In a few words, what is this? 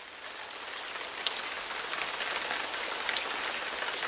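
rain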